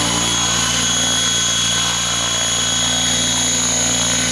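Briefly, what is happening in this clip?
Align T-Rex 800 radio-controlled helicopter sitting on the ground with its rotors at speed: a steady high whine over the rotor hum.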